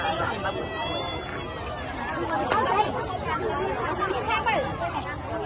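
A crowd of people talking at once: overlapping chatter from many voices.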